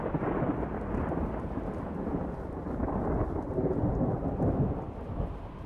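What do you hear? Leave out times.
Thunder.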